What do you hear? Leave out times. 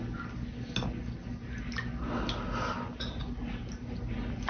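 Metal spoon scraping and clinking in a glass bowl while scooping soup vegetables.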